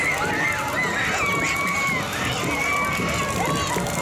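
A crowd of children chattering and calling out at once, their high voices overlapping, with two long held high shouts in the middle.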